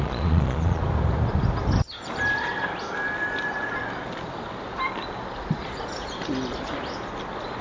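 Rural outdoor ambience: a low rumble that cuts off abruptly about one and a half seconds in, then a quieter background with faint scattered bird chirps and a few light clicks.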